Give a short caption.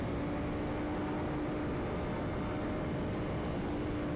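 BMW S1000RR's inline-four engine holding a steady highway cruise, with wind rushing over the helmet-mounted microphone.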